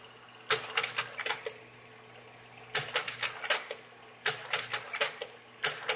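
Kodak Carousel 650H slide projector's mechanism clicking and clattering in five short bursts of rapid clicks, over the steady hum of the running projector.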